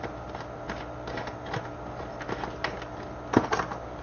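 Irregular plastic clicks and taps from handling the fittings on a Fluval FX6 canister filter's lid, with a louder cluster of clicks near the end, over a steady low hum.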